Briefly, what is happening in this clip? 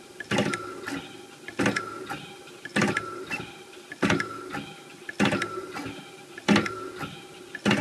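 X3 CNC mill working through an engraving program with its spindle off.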